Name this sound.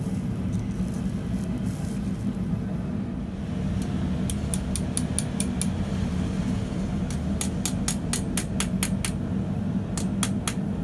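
blacksmith hammer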